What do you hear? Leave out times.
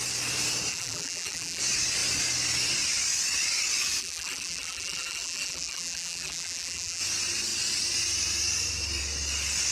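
Self-service car wash high-pressure water wand spraying onto a foam-covered car, rinsing the foam off. A loud, steady hiss with a constant high whine under it.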